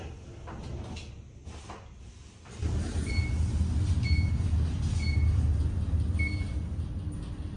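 A low vehicle rumble starts suddenly about two and a half seconds in, with a short high beep sounding five times at roughly one-second intervals over it. Before it there are only faint clicks.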